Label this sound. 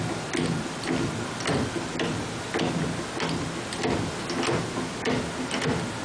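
lathe carriage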